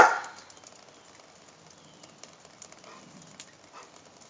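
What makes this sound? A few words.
dog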